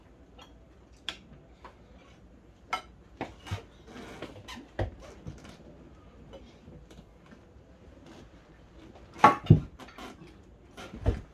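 Metal forks and spoons clinking and scraping against ceramic plates during a meal. The knocks are irregular, with the loudest pair about nine and a half seconds in and another near the end.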